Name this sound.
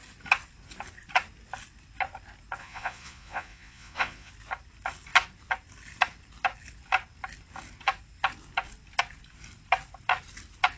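water buffalo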